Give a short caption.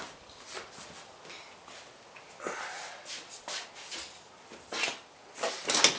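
Irregular knocks, clunks and scraping as a Nissan 240SX's rear seatback is worked loose and lifted out.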